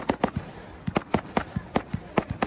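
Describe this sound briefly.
Ground-launched multi-shot firework cake firing.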